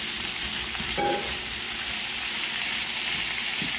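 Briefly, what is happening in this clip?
Raw shrimp sizzling and frying in hot oil with browned garlic in a skillet, the sizzle building as they hit the pan and are stirred.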